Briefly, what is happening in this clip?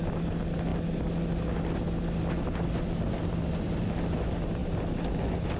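Bass boat outboard engine running at full throttle on a top-speed run near 70 mph: a steady low drone under heavy wind buffeting on the microphone.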